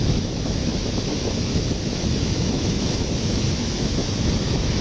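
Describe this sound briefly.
Ocean surf breaking and washing ashore, with wind buffeting the microphone in a steady deep rumble.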